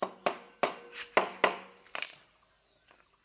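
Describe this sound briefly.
Hammer blows on wood in short runs of several sharp strikes with pauses between, over a steady shrill insect chorus.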